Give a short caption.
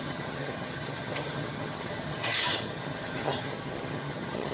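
Metal clinking and clanking of steel hooks knocking on a hanging rack as raw ducks are hung up.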